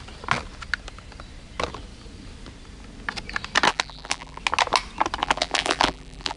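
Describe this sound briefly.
Plastic water bottle crinkling and crackling as it is handled, in several bursts with quieter pauses between them.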